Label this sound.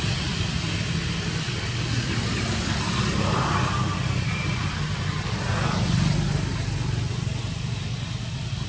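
engine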